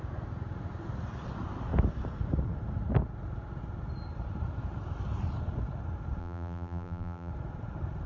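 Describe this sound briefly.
Steady vehicle engine and road noise while travelling along a highway.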